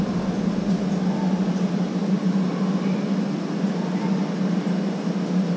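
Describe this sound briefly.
ETR 521 "Rock" double-deck electric multiple unit standing at the platform, its onboard equipment giving a loud, steady hum.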